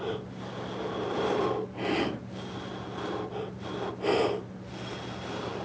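Soft puffs of breath blown at close range across wet acrylic pour paint, several short blows, the strongest about three and a half seconds in, to enlarge the cells and blend them into the edges.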